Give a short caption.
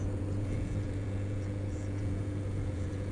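Honda CBR600 inline-four engine running steadily at cruising speed, heard from the rider's helmet over a steady rush of noise.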